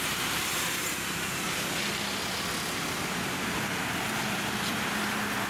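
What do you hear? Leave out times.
Busy road traffic: cars, minivans and motorbikes driving past in a steady stream.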